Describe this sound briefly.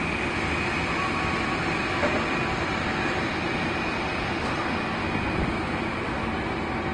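Steady city background hum heard from a high rooftop: a constant hiss and rumble with a few faint steady tones and no distinct events.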